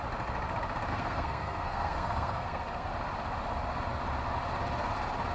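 Motorcycle engine running steadily at low road speed, heard from a helmet-mounted camera with a continuous rush of wind and road noise over it.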